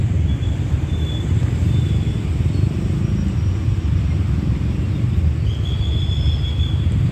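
Low, steady rumble of an approaching passenger train hauled by a State Railway of Thailand GEA-class diesel-electric locomotive, with a couple of faint high squeals.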